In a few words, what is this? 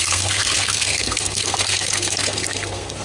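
water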